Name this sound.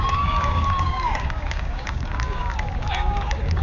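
voices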